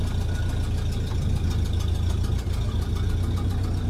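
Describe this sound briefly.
1931 Ford Model A's four-cylinder flathead engine running steadily at low revs.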